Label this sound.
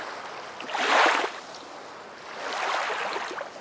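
water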